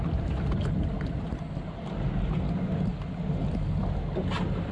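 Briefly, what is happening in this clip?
Log-flume boat moving along a shallow water channel: a steady low rumble of the hull and flowing water, with wind on the microphone.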